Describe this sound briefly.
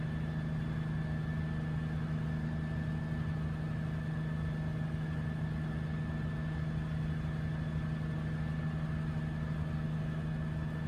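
1962 Hiller UH-12E helicopter in steady cruise flight, heard from inside the cockpit: its Lycoming VO-540 six-cylinder piston engine and rotor give a steady, unchanging drone with a strong low hum.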